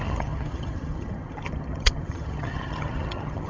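Handling sounds of a largemouth or smallmouth bass being landed with a plastic lip-grip tool: a few soft clicks and one sharp click about one and a half seconds in, over a steady background rush.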